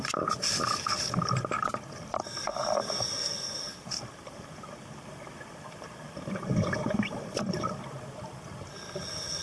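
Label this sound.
scuba regulator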